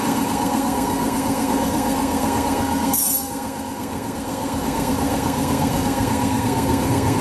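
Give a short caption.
A motor running with a steady, unchanging hum.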